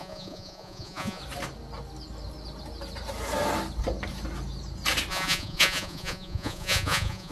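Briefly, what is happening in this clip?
A heavy wooden plank being handled on a concrete floor.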